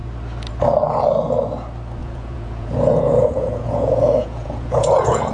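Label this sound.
dog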